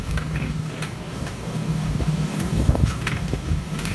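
Riding a bicycle along a rough sandy street: wind buffeting the microphone as a steady low rumble, with the bike's occasional light clicks and rattles.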